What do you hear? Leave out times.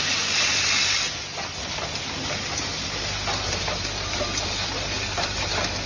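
Automatic hydraulic hinge assembly machines running.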